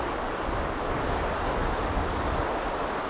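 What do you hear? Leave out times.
Steady rushing of river water over a riffle, heard from a camera held right at the water's surface.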